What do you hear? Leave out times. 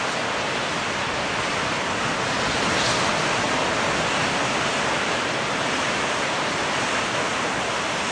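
Ocean surf breaking on a rocky shore, heard as a steady, even wash of noise with only slight swells in level.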